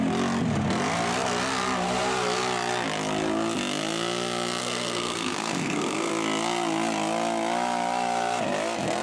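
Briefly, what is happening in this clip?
Lifted mud-racing ATV engines revving hard, the pitch climbing and dropping back again and again as the machines are driven through a mud pit.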